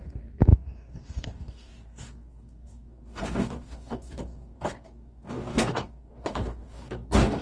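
Packaged 1/64 diecast cars being handled on a table: scattered light plastic clicks and knocks, with a few brief rustles of the blister-card packaging.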